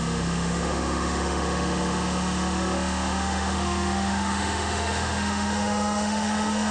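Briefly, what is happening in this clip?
2006 Harley-Davidson Road King Custom's Twin Cam 88 V-twin running steadily under test.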